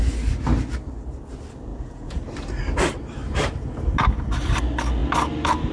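Paper towel rustling and rubbing as an engine oil dipstick is handled and wiped, with a string of short scrapes and clicks in the second half, over a low steady rumble.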